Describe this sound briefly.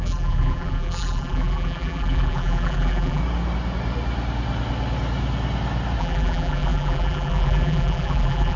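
Class 222 Meridian diesel multiple unit running into the station and slowing, its underfloor diesel engines running.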